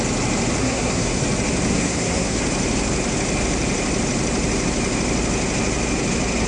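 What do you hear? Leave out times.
Class 43 HST power car's Paxman VP185 diesel engine running loud at close range.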